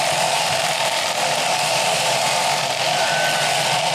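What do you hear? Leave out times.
Electric sheep shears with a one-third-horsepower motor, running steadily as the handpiece cuts through a sheep's fleece.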